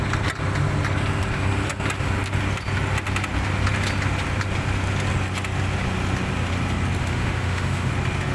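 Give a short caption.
Vehicle engine running steadily, a low hum with scattered light clicks and knocks over it.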